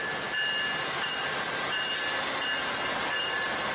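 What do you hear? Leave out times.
VIA Rail passenger train departing slowly from a station platform, led by a P42 Genesis diesel locomotive: the engine running under a dense rumble.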